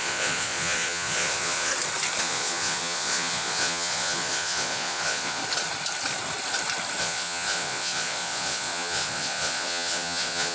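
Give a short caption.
Old desi diesel engine with a large flywheel running steadily, driving a tube-well pump, mixed with water gushing from the outlet pipe into a cement tank.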